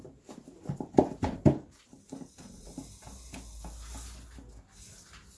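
Hands working buttered filo pastry sheets into a round tray: soft rustling with a few quick pats and taps, the loudest just over half a second in.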